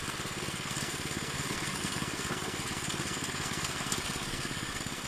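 Gas engine of a Woodland Mills HM122 portable bandsaw mill running steadily at idle, with an even rapid pulse; the saw is not cutting while the log is set on the bed.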